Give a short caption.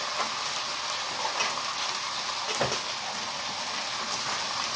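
Chicken breasts sizzling faintly and steadily on a cast-iron flat-top griddle, with a few light clicks and knocks as hands toss oiled fettuccine in a stainless steel bowl.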